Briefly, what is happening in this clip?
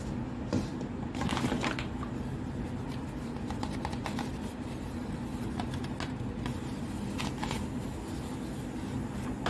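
Hands handling hollow plastic toy fruits and their cellophane wrapping.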